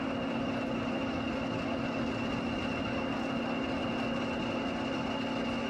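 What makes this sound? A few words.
diesel locomotive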